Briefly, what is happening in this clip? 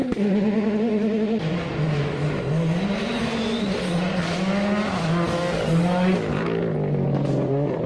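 Rally cars driven flat out on a gravel stage. The engines rev up and drop back again and again through gear changes, with gravel noise underneath. The sound breaks off abruptly several times as it cuts from one car to the next.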